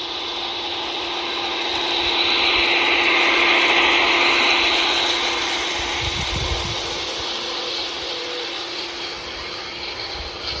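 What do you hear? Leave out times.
O gauge model diesel-hydraulic locomotives running on garden railway track.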